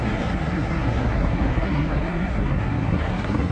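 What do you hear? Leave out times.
Yamaha MT-15 motorcycle riding along steadily at road speed: its 155 cc single-cylinder engine running under a constant rush of wind over the microphone.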